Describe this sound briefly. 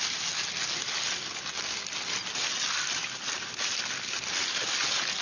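Thin plastic bag crinkling and rustling in a dense run of small crackles as hands knead the white contents inside it.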